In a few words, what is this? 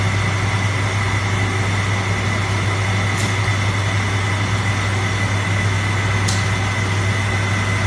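hum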